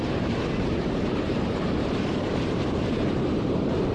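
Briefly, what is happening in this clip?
Surf breaking and washing around the angler's feet, under heavy wind noise on the microphone.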